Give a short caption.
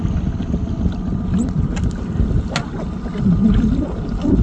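Wind buffeting the microphone in a steady low rumble.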